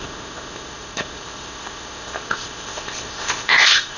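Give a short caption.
Umarex HDS68 airgun being handled and loaded: scattered light clicks and taps.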